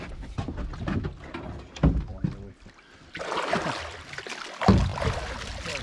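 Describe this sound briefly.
A tope thrashing at the surface as it is scooped into a landing net, churning the water.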